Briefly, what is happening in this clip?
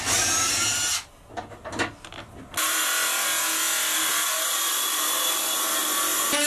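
Cordless drill-driver whirring in short runs with pauses, backing screws out of trim.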